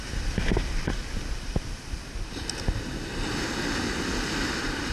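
Surf washing up the beach, with wind on the microphone. A few light clicks come in the first two seconds.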